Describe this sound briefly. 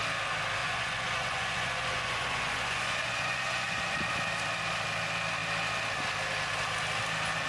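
Engine of a mechanical sugarcane loader (a 'crab') running steadily while its grab arm loads cane onto a truck, its pitch wavering slightly.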